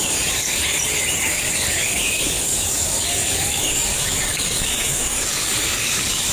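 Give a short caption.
Outdoor ambience of insects and birds.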